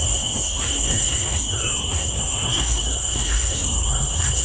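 A chorus of insects: several steady, high-pitched tones held without a break.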